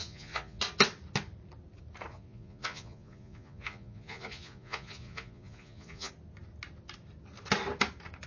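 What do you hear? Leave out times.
Scattered clicks, taps and light rustles from hands handling cardboard packaging and a plastic CD jewel case on a wooden table. Short quiet stretches come between them.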